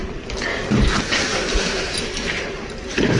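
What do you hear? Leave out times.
Floor wiper (squeegee) pushing water across a wet stone-tile floor: a wet swishing scrape, with scattered knocks as the wiper strikes the floor and furniture.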